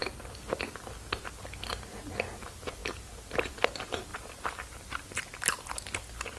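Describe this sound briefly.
A person chewing soft, sticky injeolmi rice cake with a cream cheese filling: irregular sharp mouth clicks and smacks.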